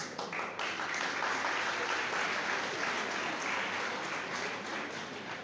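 An audience applauding, a dense patter of many hands clapping that eases slightly near the end.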